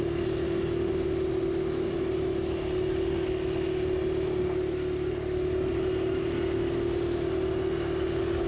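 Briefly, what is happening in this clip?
A vehicle engine running at a steady speed, a constant drone with a strong steady hum.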